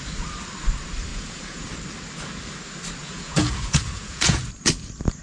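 A run of about six sharp knocks or chops in the second half, a fraction of a second apart, over a faint steady high tone.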